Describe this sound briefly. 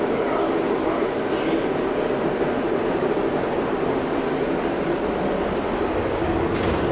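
LM-99AVN tram.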